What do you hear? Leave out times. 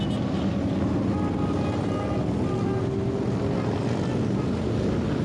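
Motorcycle engines, mostly big cruiser and touring bikes, rumbling past continuously in a long procession.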